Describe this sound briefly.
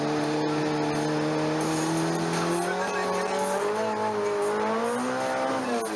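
Toyota AE86's engine heard from inside the cabin.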